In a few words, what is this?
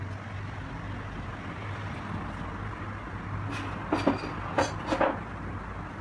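spray can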